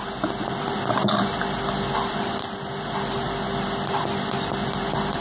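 Small tactile push-button switch on the Amazon Dash button's circuit board pressed with a fingertip, giving faint, sharp clicks at irregular intervals, with one louder click about two and a half seconds in.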